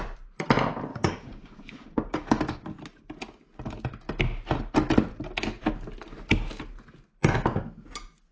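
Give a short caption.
A screwdriver and tin snips prying and cutting metal D-sub connectors loose from a circuit board: a run of irregular sharp clicks and knocks of metal on metal and board.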